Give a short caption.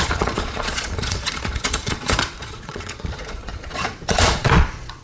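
Small wire bird cage rattling and clicking as a hand reaches inside to catch the bird: an irregular run of light knocks and clatters.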